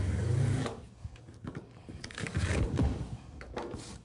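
Cardboard box being opened by hand: a second of rubbing and pressing across the box top, then the cut flaps pulled up and folded back with several sharp cardboard cracks and scrapes, the loudest about three seconds in.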